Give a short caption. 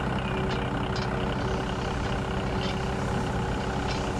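Steady engine-like motor hum of the miniature tractor, several held tones at an even level throughout.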